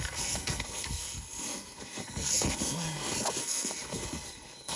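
Faux-leather car seat cover being pulled and worked down over a fabric car seat: irregular rustling and scuffing of the material against the seat, with a few sharp clicks, one sharper than the rest about three and a half seconds in. A brief hum or grunt from the person fitting it comes just before that click.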